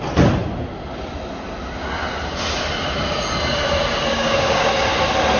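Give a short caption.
Electric commuter train pulling out of the station and picking up speed alongside the platform.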